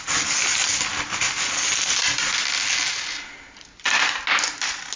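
A handful of small metal charms jingling as they are shaken together for about four seconds, then a few separate clinks as they land and settle on the table, as in a charm-casting reading.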